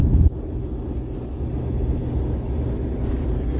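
Motorhome engine and road noise heard from inside the cab while pulling up a steep climb. The level drops suddenly under half a second in, then stays steady and lower.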